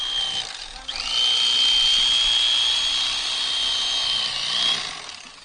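Corded electric fillet knife running with a steady high whine as it cuts through a fish. It runs briefly, stops for a moment, then runs again for about four seconds, its pitch rising slightly just before it stops near the end.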